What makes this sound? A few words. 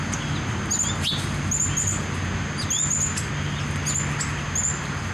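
bird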